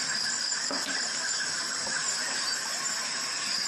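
Two sharp clicks close together about a second in as the sound level meter and its manual are handled, over a steady high-pitched hiss.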